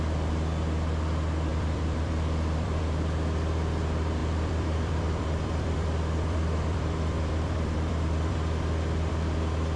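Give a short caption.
Socata TB9 Tampico's four-cylinder Lycoming piston engine and propeller running steadily in flight, a loud, even drone heard inside the cockpit.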